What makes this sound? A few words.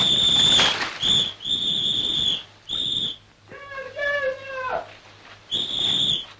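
whistle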